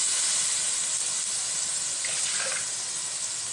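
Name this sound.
frying paste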